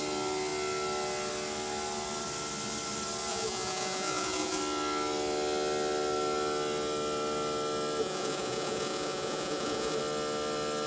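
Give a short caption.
Park Industries Destiny CNC stone router spindle running with a steady, many-toned whine as its water-fed bit cuts the edge of a stone slab.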